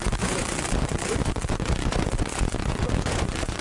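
Loud wind buffeting on a handheld interview microphone: dense rumbling, crackling noise that all but drowns a man's voice speaking beneath it. It cuts off abruptly right at the end.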